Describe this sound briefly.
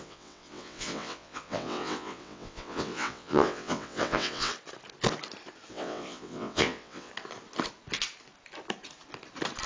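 Hands picking at packing tape and prying the flaps of a cardboard shipping box: irregular scratching, crinkling and tearing with sharp clicks of cardboard and paper.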